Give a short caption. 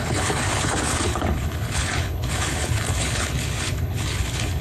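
Plastic mailer bag crinkling and rustling as it is handled and opened.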